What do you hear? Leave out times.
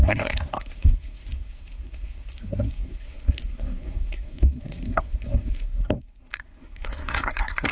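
Water sloshing and gurgling around a camera as it dips below the sea surface and goes underwater, with irregular clicks and knocks throughout.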